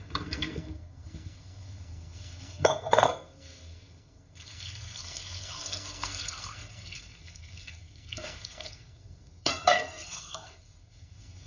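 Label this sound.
pot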